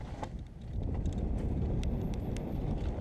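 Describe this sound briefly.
Downhill mountain bike ridden fast over a dirt trail, heard from a helmet-mounted camera: wind rumbling on the microphone, tyres rolling over dirt and loose stones, and the bike clattering over bumps.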